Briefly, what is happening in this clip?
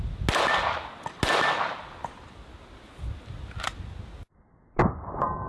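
9mm Glock pistol shots striking steel popper targets.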